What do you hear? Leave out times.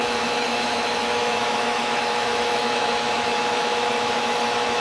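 A 10 kW resonant-lock induction heater running steadily under load as it heats an iron billet in its coil: an even hiss with several constant tones held throughout.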